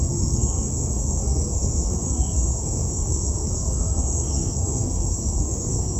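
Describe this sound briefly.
Steady high-pitched chorus of crickets, over a low steady rumble, with scattered faint short chirps.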